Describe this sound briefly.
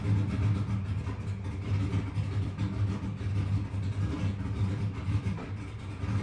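Supercharged LS1 V8 with aftermarket heads and cam and a ProCharger D1SC blower, running steadily at idle after a cold start.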